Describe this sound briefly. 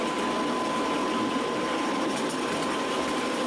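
Miniature railway train running along the track, heard from a passenger carriage: a continuous rumble and rattle of the wheels on the rails, with a steady high whine through much of it.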